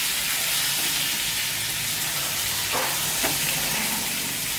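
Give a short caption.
Boiled elephant foot yam cubes sizzling in hot spiced oil in a nonstick kadai while being stirred with a silicone spatula: a steady frying hiss.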